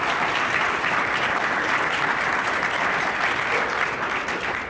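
Audience applause: many people clapping steadily, fading out near the end.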